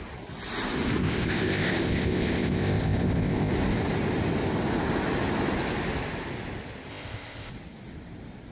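Small waves breaking and washing up a sandy beach. The wash swells about a second in, then fades away after about six seconds.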